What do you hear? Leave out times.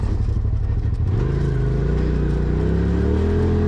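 Rally car engine driven hard along a dirt track, heard from inside the cabin.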